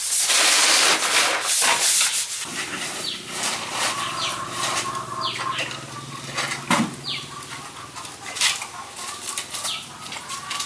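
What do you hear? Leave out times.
Handling noises around a small gasoline water pump: a plastic oil jug and bucket knocking and scraping on a concrete floor, and liquid poured through a funnel into the pump, in uneven clatters and short noisy bursts. Birds or chickens call faintly in the background.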